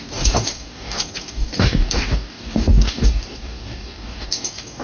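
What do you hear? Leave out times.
A kitten playing with a toy on a bed.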